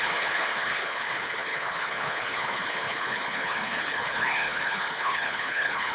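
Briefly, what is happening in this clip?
Sea waves washing onto a sandy beach, a steady rushing hiss, with short high chirps scattered over it throughout.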